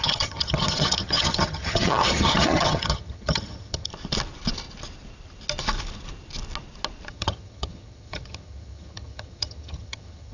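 Close handling noise as the camera is moved about: rustling and crinkling for the first three seconds, then scattered light taps and clicks.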